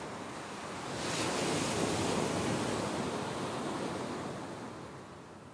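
Ocean waves washing onto a sandy beach: a wave swells in about a second in and then recedes, fading near the end.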